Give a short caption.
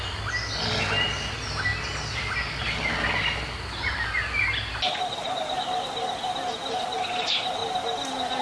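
A run of spliced animal calls.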